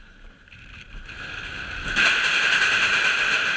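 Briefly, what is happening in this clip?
Nessie steel roller coaster train running along the track with wind rushing past the microphone.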